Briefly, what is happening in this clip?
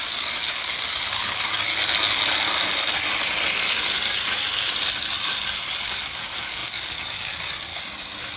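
Small electric motor and gearing of a Playcraft 0-4-0 model locomotive whirring as it pulls its goods wagons around a circle of track.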